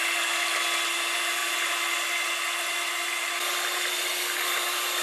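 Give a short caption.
Electric hand mixer running at a steady speed, its beaters whisking a thin egg and milk flan mixture in a stainless steel bowl.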